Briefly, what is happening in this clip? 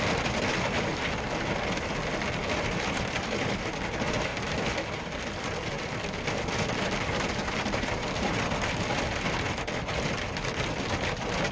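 Hail and rain drumming on a truck cab's roof and windscreen, heard from inside the cab as a dense, steady clatter of small impacts.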